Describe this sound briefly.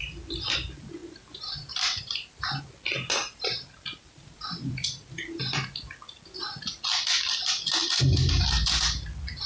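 A cat crunching dry kibble: irregular small crunches and clicks, coming thick in two bouts of steady chewing.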